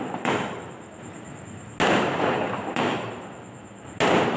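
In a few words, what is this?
fireworks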